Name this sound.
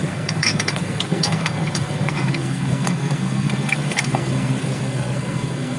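engine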